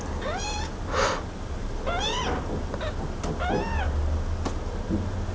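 Two-week-old kitten mewing: three short, high squeaks about a second and a half apart, each rising and then falling in pitch. A brief rustle comes about a second in.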